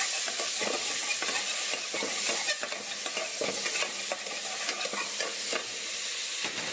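Chopped onion and tomato sizzling in hot oil in an aluminium pot while a steel ladle stirs them, scraping and knocking against the pot's bottom and sides in quick, irregular strokes. The vegetables are being sautéed as a gravy base.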